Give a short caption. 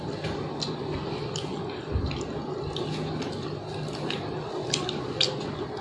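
Crisp biscuits being bitten and chewed, heard as scattered short crunches and clicks over a steady low hum.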